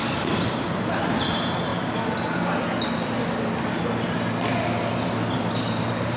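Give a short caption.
Badminton play: rackets striking shuttlecocks in quick sharp cracks and court shoes squeaking in short high chirps, over a steady low hum in the hall.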